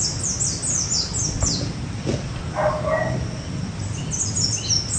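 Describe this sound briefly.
Small songbird singing faintly in the trees: two runs of rapid, very high-pitched down-slurred notes.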